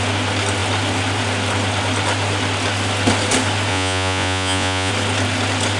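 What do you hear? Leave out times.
Atlas 10 lathe running with a steady motor hum while a drill bit bores the washer's centre hole out to final size.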